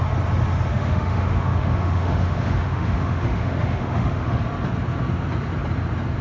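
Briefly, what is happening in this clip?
MBTA commuter train's diesel locomotive and coaches moving away: a low engine drone with rumbling and clacking wheels on the rails, fading steadily as the train recedes.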